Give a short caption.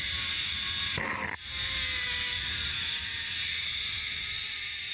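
Zip line trolley pulleys running along the steel cable: a high whine that slowly drops in pitch as the rider slows toward the landing platform, over wind rushing on the microphone.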